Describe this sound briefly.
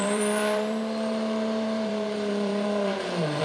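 Dodge Ram dually's 5.9-litre Cummins turbo-diesel pulling a sled at full throttle.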